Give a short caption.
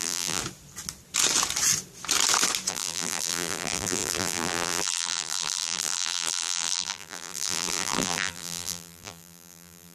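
Plastic bag of FELIX Crunchy & Soft dry cat food crinkling in repeated bursts as it is handled.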